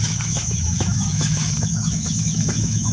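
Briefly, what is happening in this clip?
Machete cutting through the stems of leafy garden greens: a run of short sharp cuts.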